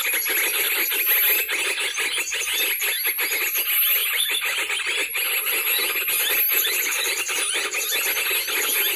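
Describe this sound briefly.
Bird-trapping lure call played from a small speaker: continuous, dense bird twittering.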